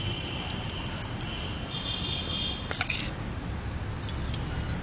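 Steel spoon clinking and scraping against a stainless steel bowl and plate as curd is spooned out, a few light clicks with a louder clatter about three seconds in.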